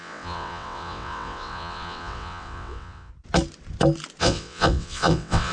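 Knife strokes cutting bark off a pine log: a run of sharp knocks, about two to three a second, starting about three and a half seconds in, as the log is debarked with a knife for want of a drawknife.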